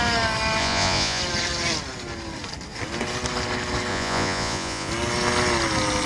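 Small electric motor of a Buddy Toys FT007 RC speedboat whining faintly as the boat runs on the water. Its pitch slides down about one and a half seconds in, holds, then drops again near the end.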